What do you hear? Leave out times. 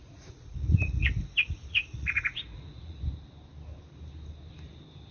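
A small bird chirping outdoors.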